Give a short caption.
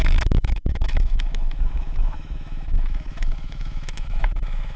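SWM RS300 dirt bike's single-cylinder engine revving up and down as it is ridden over a rough gravel trail.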